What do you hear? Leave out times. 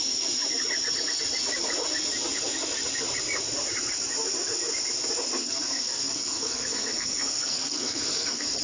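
Insect chorus in a forest: a steady, high-pitched buzzing drone.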